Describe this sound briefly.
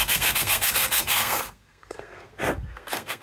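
Sandpaper wrapped around a wooden block rubbing back and forth over hardened two-part wood filler on a skirting-board corner, sanding the proud filler back flush. Quick, even strokes in long runs.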